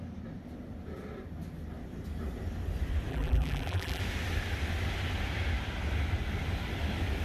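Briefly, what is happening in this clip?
Container freight train wagons rolling past close by.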